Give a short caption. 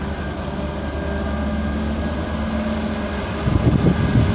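Long-arm Hitachi excavator's diesel engine running steadily as the boom lifts a loaded bucket.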